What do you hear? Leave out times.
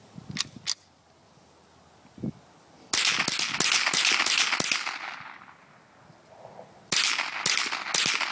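Ruger 10/22 .22 LR semi-automatic rifle fired rapidly in two strings.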